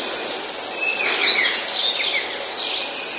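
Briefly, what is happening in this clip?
Steady high-pitched chorus of insects.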